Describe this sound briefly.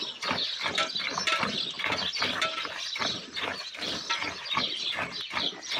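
Cow being milked by hand.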